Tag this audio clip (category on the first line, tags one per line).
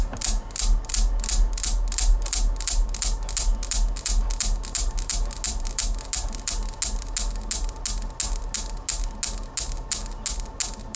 Sound effects > Objects / House appliances
away
Blue-brand
Blue-Snowball
clack
clock
continuous
fade
foley
newtons-cradle
tick
toy